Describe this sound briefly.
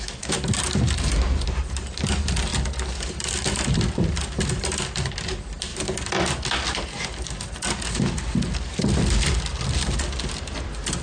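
Peeled willow wicker rods clicking, rustling and scraping against one another as they are woven by hand between the uprights of a basket wall: a dense, irregular run of small knocks and ticks.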